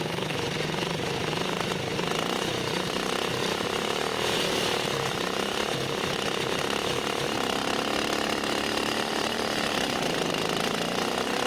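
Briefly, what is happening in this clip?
Racing ride-on lawn mower engines running at idle.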